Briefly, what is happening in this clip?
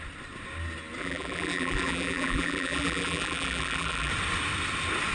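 1989 Suzuki RM250 two-stroke single-cylinder motocross engine, heard from a camera on the bike, revving up and backing off again and again as it is ridden hard round a dirt track.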